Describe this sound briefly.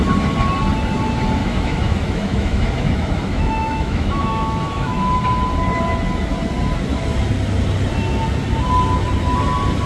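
A KRL Commuter Line stainless-steel electric train runs along the platform with a steady low rumble of wheels on rail.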